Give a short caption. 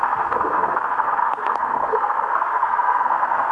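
Underwater sound picked up by a submerged camera: a steady, muffled hiss with scattered small clicks and knocks.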